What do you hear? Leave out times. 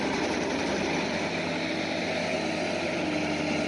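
Farm tractor engines running steadily at low speed while a tractor moves slowly along pavement.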